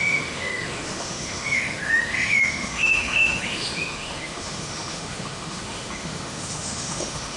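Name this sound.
air rifle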